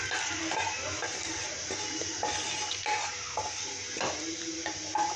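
Wooden spatula stirring cinnamon and cloves in hot oil in a pan: scattered light knocks and scrapes of wood on the pan over a faint sizzle, the sharpest knocks about three and four seconds in.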